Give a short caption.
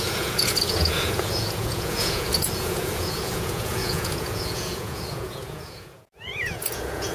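Domestic cat meowing faintly over steady outdoor background noise, with scattered light ticks.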